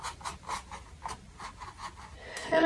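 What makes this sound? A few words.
paintbrush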